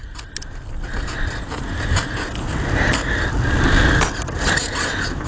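Bicycle rolling over cracked, rough asphalt, the rolling noise growing louder, with the bike and its front basket rattling and giving a few sharp clicks.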